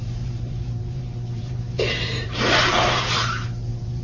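A woman crying into a tissue: a sudden gasping breath about halfway through, then a longer noisy sniffling breath, over a steady low electrical hum.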